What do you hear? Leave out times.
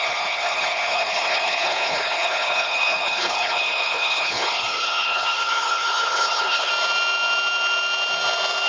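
High-speed auxiliary spindle on a G0704 milling machine, cutting aluminium plate at a 50 inch-per-minute feed. It runs with a loud, steady high whine that dips briefly in pitch several times.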